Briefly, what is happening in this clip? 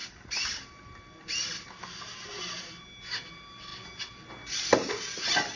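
A VEX robot's small electric motors whining as it drives and runs its chain lift, with the drive gears and chain clicking and clattering throughout.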